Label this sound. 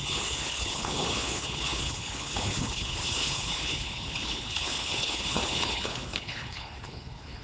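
firework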